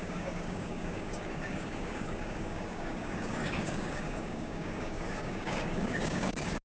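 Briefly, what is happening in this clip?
Steady engine hum and road noise inside the cab of a moving intercity bus.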